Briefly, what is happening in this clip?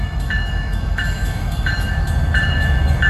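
Norfolk Southern freight diesel locomotive sounding its multi-chime air horn.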